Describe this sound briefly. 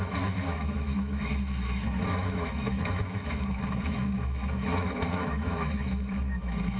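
Six brushless motors and 12-inch propellers of a hexacopter running in flight, a steady loud drone heard from the onboard camera.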